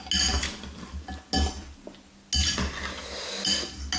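Metal fork and spoon clinking and scraping against a glass bowl of meatball soup, about five sharp clinks with a brief ring after each.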